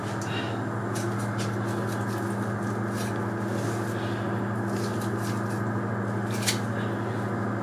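A steady machine hum, with faint scrapes and a couple of small clicks as a boning knife works down beside the backbone of a deer carcass.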